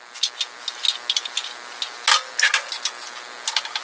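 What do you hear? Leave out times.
Irregular metallic clicks, taps and knocks of parts and tools being handled while a small belt/disc sander is taken apart, with a faint steady hum underneath.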